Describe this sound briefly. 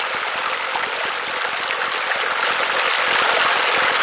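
Steady splashing of falling water, like a pool waterfall spilling into the pool.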